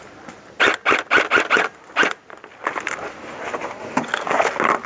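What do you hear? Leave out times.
Airsoft rifle firing rapid strings of shots.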